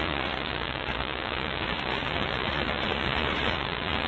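Loud, steady hiss of static-like noise that cuts in abruptly and holds at one level without fading.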